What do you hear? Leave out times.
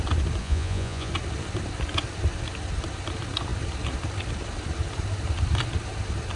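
Keys being typed on a backlit computer keyboard: irregular, scattered clicks over a low rumble.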